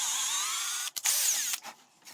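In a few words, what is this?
cordless drill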